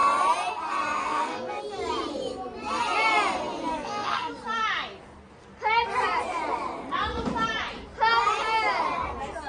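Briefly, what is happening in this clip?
Many young children's high voices overlapping, reading aloud from their books and chattering at once.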